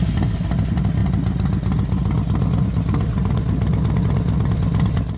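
Motorcycle engine running steadily just after starting, with a fast low pulsing; it cuts off abruptly near the end.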